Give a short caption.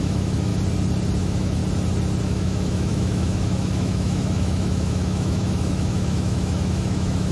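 A seaplane's engine and propeller running steadily in cruise flight, heard from inside the cabin as a constant low drone mixed with airflow noise.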